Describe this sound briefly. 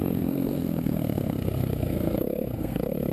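Honda CRF450R single-cylinder four-stroke motocross engine, heard close up from on the bike, revving hard.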